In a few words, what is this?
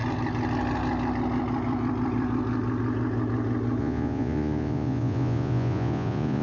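car exhaust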